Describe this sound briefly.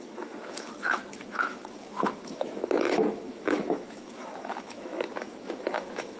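A slate pencil coated in red clay paste being bitten and chewed: a long run of sharp crunches.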